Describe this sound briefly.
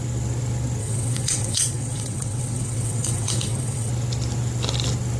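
Scattered light clicks and taps as a metal-studded strap is handled close to the microphone.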